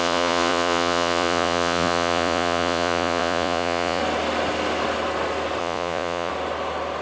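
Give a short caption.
John Deere 310 backhoe loader's diesel engine running under load as it pushes snow with its front bucket.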